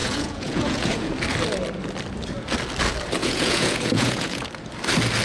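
Clear plastic bags of small toys crinkling as they are picked up and handled, in several short rustles.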